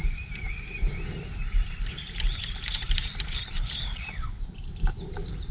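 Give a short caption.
Wind rumbling and buffeting on the microphone in open country, with a faint wavering whistle-like tone and a steady high hum.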